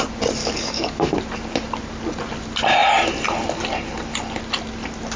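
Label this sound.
eating noodles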